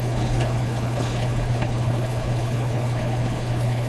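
Commodore PC 10-II running with a steady low hum, with a few faint ticks from its disk drives while the installer reads files off the floppy and writes them to the hard disk.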